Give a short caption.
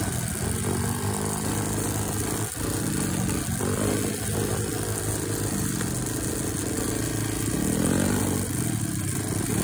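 Off-road motorcycle engine running hard on a trail ride, its note rising and falling as the throttle opens and closes.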